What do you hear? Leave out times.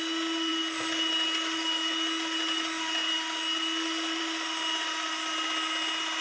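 Electric hand mixer running steadily at one speed, its beaters whisking cream and milk, with a steady motor whine.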